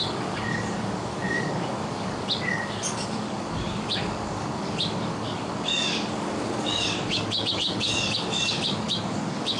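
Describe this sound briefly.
Small songbirds chirping.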